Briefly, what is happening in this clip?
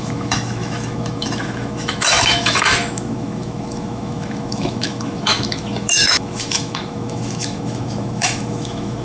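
Cutlery and a plate clattering on a table: a few sharp clinks early.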